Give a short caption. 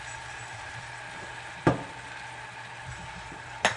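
Butter, garlic, brown sugar and honey sizzling in a small saucepan.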